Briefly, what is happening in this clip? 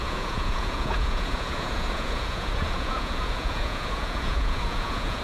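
Mountain stream rushing and splashing over boulders in small cascades, a steady water noise, with occasional low rumbles.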